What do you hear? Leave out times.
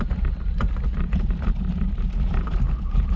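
Wheels rolling over a loose gravel path: a steady low rumble with the crunch and click of stones under the tyres.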